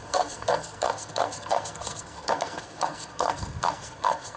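Rapid, evenly spaced clicks, about three a second, as the oil filter housing cap is spun down its threads by hand.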